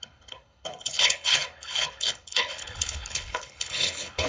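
Steel pry bar scraping and clinking against an exhaust pipe flange as it levers the unbolted joint apart. After a near-quiet first second come rasping metal scrapes with a few sharp clinks.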